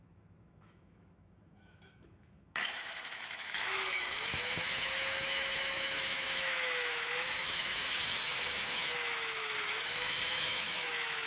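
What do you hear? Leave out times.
Stick (arc) welding on a steel sander part held in a vise.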